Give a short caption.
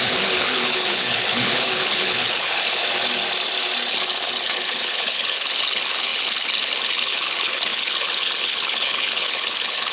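Toyota Yaris 1.0-litre three-cylinder petrol engine running with a loud, diesel-like clatter, which the owner puts down to too-large valve clearances and possibly a stretched timing chain.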